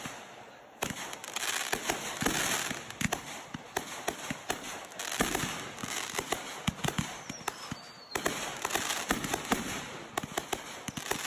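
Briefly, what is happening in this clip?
Consumer aerial fireworks going off in rapid succession: a dense run of launches, bangs and crackling, broken by a few brief lulls.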